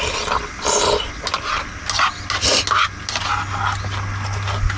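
Someone eating ramen noodles: a run of irregular slurps and scrapes of utensils in the first few seconds, then a steady low hum from about halfway.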